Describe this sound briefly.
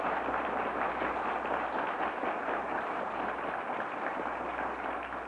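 Audience applauding.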